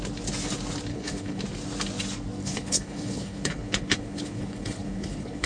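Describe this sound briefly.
Small clicks and rustles of hands handling electrical wires and a plastic switch board.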